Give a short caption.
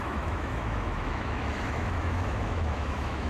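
Road traffic going by: a steady rumble of cars.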